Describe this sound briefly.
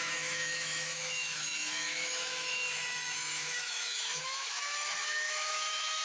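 Angle grinder cutting through metal bars: loud, steady grinding over a motor whine. The pitch of the whine slowly sags.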